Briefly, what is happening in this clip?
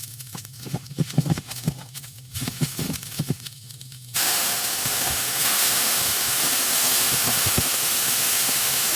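Sliced pork sizzling in oil in a hot non-stick frying pan.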